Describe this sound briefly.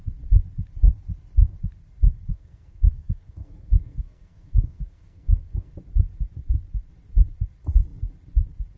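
Heartbeat.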